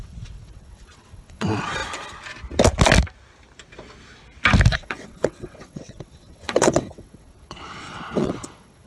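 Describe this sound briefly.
Intermittent metallic clinks, knocks and scrapes from hands and tools working at the oil filter under a pickup truck.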